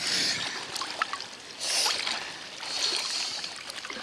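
Lake water swishing and splashing as a person swims, swelling in three surges about a second and a half apart, with a short knock near the end.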